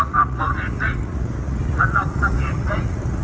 Speech > Solo speech
Thành Long 5000 Một Ký, Táo Thanh Đậm Bao Ngọt 10 Ngàn Một Ký
Man sell dragon fruit and apple. Record use iPhone 7 Plus smart phone. 2024.11.11 16:43